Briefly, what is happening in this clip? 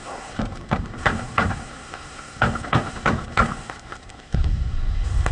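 Knuckles knocking on a weathered wooden plank shed door, a few sharp raps in two groups.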